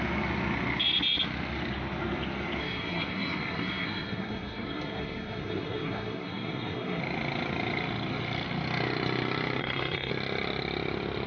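Road traffic running steadily, with a short vehicle horn toot about a second in, and the traffic noise swelling louder for a couple of seconds later on as a vehicle passes close.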